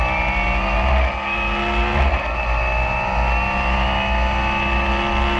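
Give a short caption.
Lamborghini Huracán Super Trofeo race car's V10 engine at racing speed, heard from inside the cockpit.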